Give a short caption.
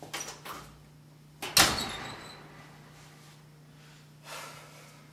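A few light knocks.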